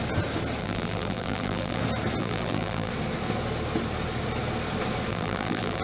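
Engine of a Chance Rides miniature train locomotive running with a steady low hum as the train rolls along, with a few sharp clicks from the track and cars.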